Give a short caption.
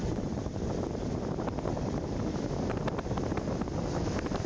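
Sea waves breaking and washing in foam over a flat rock shore, heard through strong wind buffeting the microphone, which gives a heavy, steady rumble.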